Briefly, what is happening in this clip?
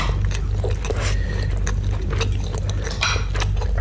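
Close-miked mukbang eating sounds: chewing and the wet handling of rice and gravy-covered chicken, with short clicks and taps of a spoon against a bowl, over a steady low hum.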